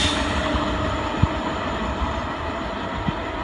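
Regional train with an E464 electric locomotive running away into the distance. Its running noise fades steadily, with a faint steady whine and two light clacks from the rails.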